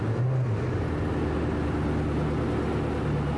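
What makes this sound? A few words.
car engine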